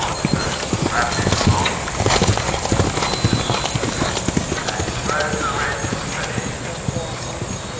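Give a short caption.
A horse's hoofbeats on grass turf as it passes at speed.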